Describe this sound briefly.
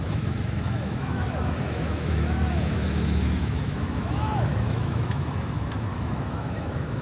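Traffic noise on a busy street.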